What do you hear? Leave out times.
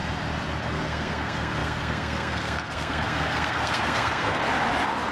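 Tracked demolition excavator's diesel engine running steadily under load.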